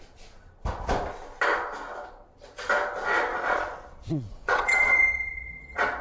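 Scraping and rustling handling noises come in three bursts, with a brief falling squeak. Near the end a steady ringing tone lasts about a second and stops abruptly with a knock.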